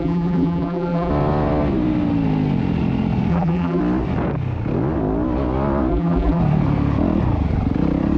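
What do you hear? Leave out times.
Yamaha YZ250F 250 cc four-stroke single-cylinder motocross engine being ridden hard, its pitch constantly climbing and dropping with the throttle.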